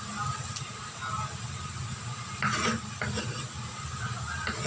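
Kitchen knife and hands knocking and scraping on a wooden cutting board and a plate as chopped green onions are swept off the board. It is a few light clicks and knocks, the sharpest a little past halfway, over a faint low hum.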